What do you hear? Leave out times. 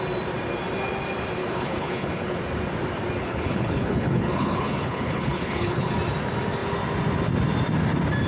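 Freight trains rolling slowly over steel railway bridges: a steady rumble of rail cars with thin, high wheel squeals coming and going.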